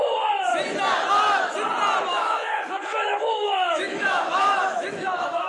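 Large crowd of men shouting together in reply to a question from the stage, voicing their assent. The shouts come in loud waves about a second apart.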